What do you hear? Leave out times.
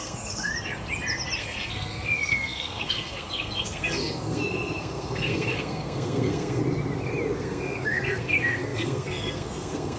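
Songbirds chirping and whistling.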